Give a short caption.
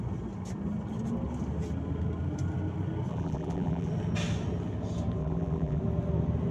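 Volgabus-5270.GH city bus driving, heard from inside the cabin.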